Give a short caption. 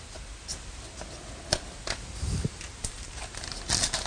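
A foil trading-card pack (2018 Donruss Baseball) being torn open.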